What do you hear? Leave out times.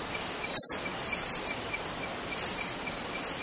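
Insects trilling faintly and steadily, with about five short, very high chirps at uneven intervals.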